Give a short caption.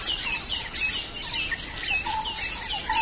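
Birds calling outdoors.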